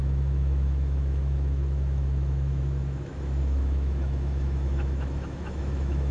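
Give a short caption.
Steady low drone of a four-engine turboprop hurricane-hunter aircraft, heard from inside the cockpit, dipping briefly in level a few times.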